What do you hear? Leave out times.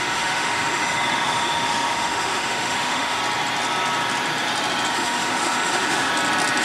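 Sharp 8x20 automatic cylindrical grinder running its traverse cycle: a steady machine whine made of several even tones over a hiss.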